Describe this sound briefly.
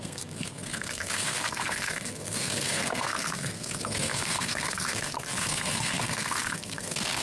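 Soft, grainy cement-sand blocks crushed and crumbled by hand, the grit crunching and pouring down in an uneven, continuous rustle. Some of the material is damp, adding a wet, slushy squish.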